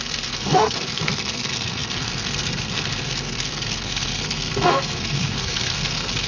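Hail falling steadily on the roof and windshield of a Jeep Liberty, heard from inside the cabin as the Jeep runs.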